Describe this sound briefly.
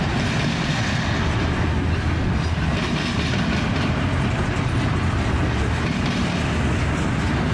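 Norfolk Southern double-stack intermodal freight train's container well cars rolling past close by: a steady, loud rumble of steel wheels on rail.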